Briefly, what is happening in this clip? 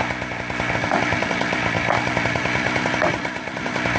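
Gas chainsaw running at cutting speed as it saws into the trunk of a big poplar.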